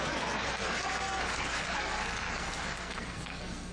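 Congregation applauding, slowly fading away, over a low steady hum.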